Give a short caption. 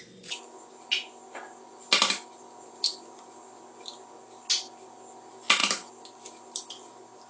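Eggs tapped and cracked one at a time on the rim of a plastic mixing bowl: a series of sharp taps and shell cracks.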